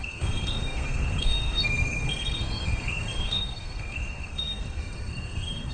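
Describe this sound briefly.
Chimes ringing softly: many short, high, bell-like notes overlapping in an uneven, unmetered stream, typical of wind chimes.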